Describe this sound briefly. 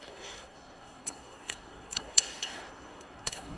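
Mealtime eating sounds: frequent sharp clicks of utensils against bowls and plates, over chewing and gnawing on spicy duck feet and pork ribs.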